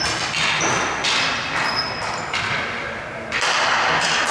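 Ball hockey play echoing in a large hall: sticks and a plastic ball knocking, short high squeaks, and one loud bang about three and a half seconds in.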